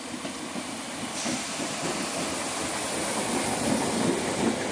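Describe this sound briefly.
Merseyrail PEP electric multiple unit running into the station, growing louder as it nears.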